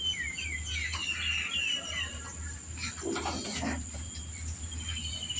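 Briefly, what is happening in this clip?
Small birds chirping at intervals.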